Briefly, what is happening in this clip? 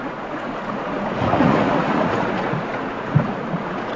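Small sea waves lapping and splashing against shore rocks.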